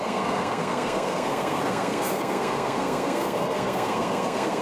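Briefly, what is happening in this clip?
JR East 211 series 3000-subseries electric train, six cars (3+3) running out of service, passing through a station platform without stopping.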